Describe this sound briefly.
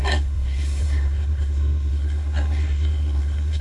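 1977 Chevrolet Camaro Z28's V8 engine running, heard from inside the cabin as a steady low rumble.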